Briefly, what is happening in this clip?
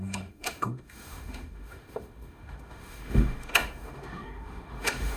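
Hand-operated arbor press being worked: scattered metal clicks and knocks from its rack-and-pinion ram and lever as it forces a Teflon-wrapped coin ring down into a tapered compression sleeve.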